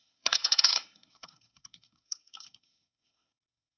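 A quick clatter of many sharp clicks lasting about half a second, then a handful of lighter, scattered clicks.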